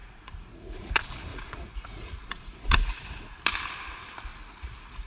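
Ice hockey play heard up close: four sharp cracks of sticks and puck on the ice, the loudest about two and a half seconds in, over the hiss of skate blades on ice, with a longer scraping hiss right after the last crack.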